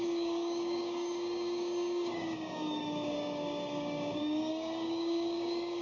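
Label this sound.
blower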